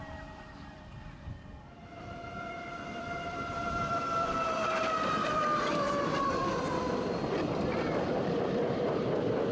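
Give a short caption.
Miniature railway locomotive's chime whistle blowing two long blasts, each a chord of several tones.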